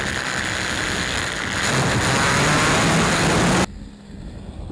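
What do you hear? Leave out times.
Engine and wind noise of a Hangar 9 Alpha 60 RC model airplane heard through its onboard camera as it rolls down the runway.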